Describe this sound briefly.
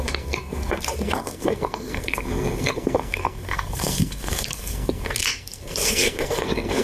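Close-miked chewing of a soft strawberry cream dessert: a steady run of many small mouth clicks with no pauses longer than a moment.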